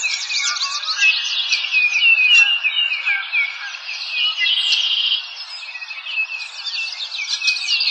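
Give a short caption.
A dense chorus of birds chirping, with many quick, high chirps overlapping one another and nothing low underneath.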